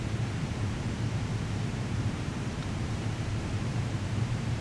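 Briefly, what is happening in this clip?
Steady underground rail station din: a constant low hum under an even hiss, with no change throughout.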